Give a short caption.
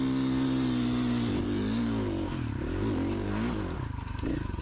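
Dirt bike engine heard from the bike being ridden, revving up and down over and over as it is ridden off-road, with a few brief throttle lifts between surges.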